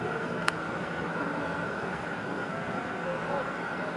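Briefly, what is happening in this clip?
Steady hum filling an indoor soccer dome.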